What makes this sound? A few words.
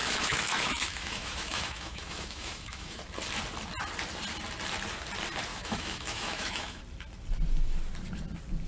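card wrapper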